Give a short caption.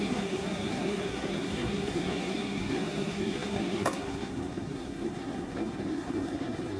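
Bosch Maxx 5 washing machine draining before the spin: a steady machine hum with water, the drain pump running while the drum turns the wet laundry.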